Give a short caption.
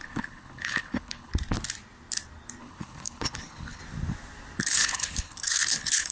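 Plastic 3x3 Rubik's cube being turned by hand: irregular clicks and clacks of its layers rotating.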